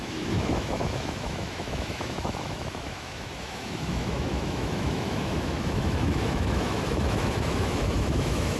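Rough sea surf: large waves breaking and foaming white water rushing over the shore, a steady low rushing wash that grows louder from about halfway through.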